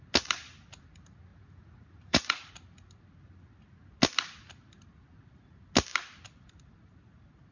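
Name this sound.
air rifle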